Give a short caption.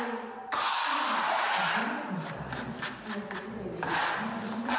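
Steel trowel chopping and scraping a gritty sand-and-cement patching mortar against a wooden floor.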